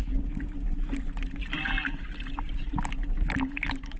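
Water sloshing and splashing around a fish landing net held in the water at the boat's side, with irregular sharp clicks and knocks; the loudest splash comes about three and a half seconds in.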